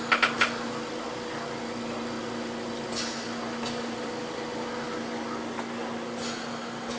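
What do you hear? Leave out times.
Dell Inspiron 531 desktop tower just powered on, its cooling fans running with a steady low hum.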